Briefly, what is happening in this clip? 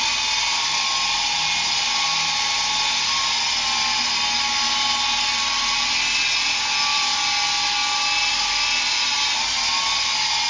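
T-34 radio-controlled helicopter in hovering flight: its battery-powered electric motor and rotor give a steady high whine whose pitch wavers slightly up and down.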